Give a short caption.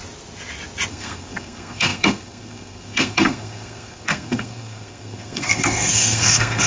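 Sharp button clicks from the front panel of a Marantz CD60 CD player, a dozen or so in all, several in quick press-and-release pairs.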